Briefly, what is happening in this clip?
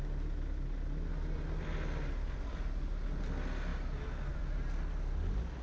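Off-road 4x4 engines in snow: a steady low engine drone throughout.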